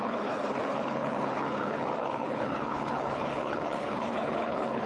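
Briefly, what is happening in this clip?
Light helicopter flying overhead.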